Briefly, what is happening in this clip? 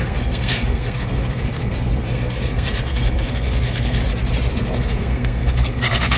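Graphite pencil scratching faintly across sketchbook paper in short sketching strokes, over a low steady hum.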